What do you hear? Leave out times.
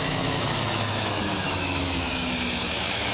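Aircraft formation of a jet fighter flying with propeller-driven fighters, passing low overhead. A loud, steady jet roar is mixed with engine drone, and a whine slowly falls in pitch as the formation goes by.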